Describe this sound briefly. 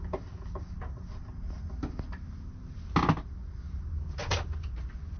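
A heavy wooden overhead kitchen cabinet being handled and worked into position, with scattered knocks and bumps.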